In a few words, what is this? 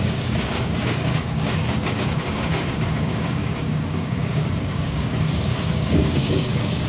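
water tap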